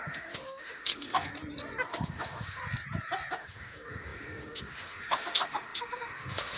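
Aseel chickens clucking faintly, with scattered sharp clicks.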